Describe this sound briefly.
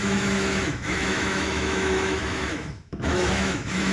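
Hand-held immersion blender with an all-metal shaft puréeing hot vegetable soup in a steel pot: a steady motor hum that stops and starts several times, with short breaks between runs.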